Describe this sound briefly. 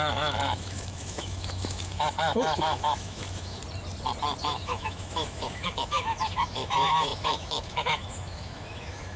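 Waterfowl honking close by: several bursts of repeated, wavering honks, with quieter gaps between them.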